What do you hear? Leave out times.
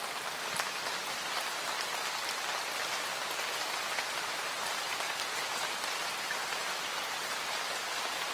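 Steady rain falling on a surface, an added rain-sounds ambience track.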